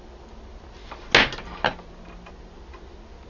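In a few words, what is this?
circuit board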